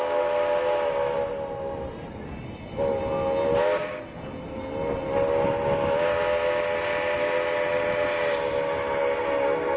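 Steam locomotive whistle blowing the grade-crossing signal. A long blast ends about two seconds in, a short blast follows about a second later, and a final long blast cuts off just before the end.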